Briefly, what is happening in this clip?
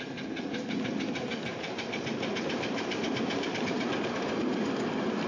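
Live-steam ride-on model of Waimanalo Sugar Co. #3 passing with its train.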